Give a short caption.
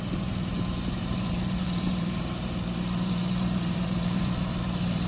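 John Deere tractor's diesel engine running steadily under heavy load, pulling a fully loaded trolley.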